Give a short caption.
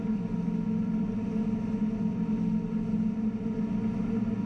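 2015 NXT wake boat's engine running steadily under way at surf speed, with the rush of the wake and wind. The engine drone holds an even pitch throughout.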